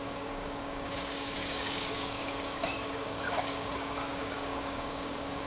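Water poured from a steel tumbler into a pressure cooker of fried masala and vegetables, the water for a biryani. The pouring grows louder from about one to two and a half seconds in, and again near the end.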